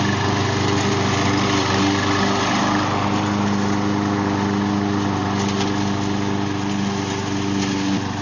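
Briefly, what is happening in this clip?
Gas engine of a hybrid remote-controlled slope mower, which drives an alternator for its electric drive, running steadily at one speed while the mower cuts grass.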